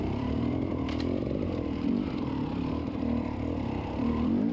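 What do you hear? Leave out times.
Enduro dirt bike engine worked with short blips of throttle at low speed over rough ground, its note rising and falling over and over, with clatter from the bike over rocks.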